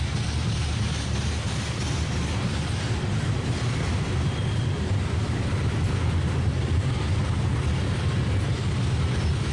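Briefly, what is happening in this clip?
Loaded coal hopper cars of a freight train rolling past: a steady low rumble of steel wheels on the rails, unbroken throughout.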